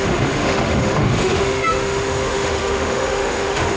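Automated side-loader garbage truck running at the curb while its hydraulic arm lowers an emptied cart back down, a steady engine and hydraulic drone with a held tone and a few faint knocks.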